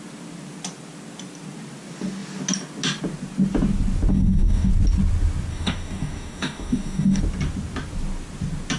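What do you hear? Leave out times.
A hand wrench working bolts on an outboard motor's carburetor: scattered metallic clicks and clinks.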